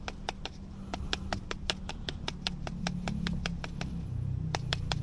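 Car vacuum cleaner's filter tapped rapidly against a concrete kerb to knock the dust out of it, about five sharp knocks a second with a brief pause near the end.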